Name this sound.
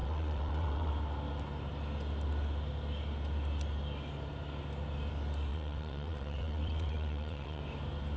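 mechanical drone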